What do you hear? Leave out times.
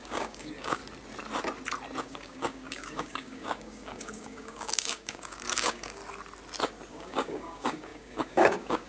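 Close-up crunching and chewing of a Thai pork-sausage salad with crisp lettuce leaves: irregular crisp bites and chews.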